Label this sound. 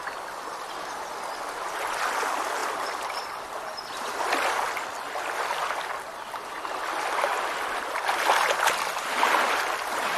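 water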